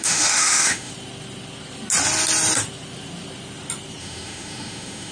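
Small DC geared motor (30 RPM) of a homemade dispenser running twice, each time for under a second, as it drives the pump arm down and then back up. Each run starts or ends with sharp clicks as the limit switches break the circuit.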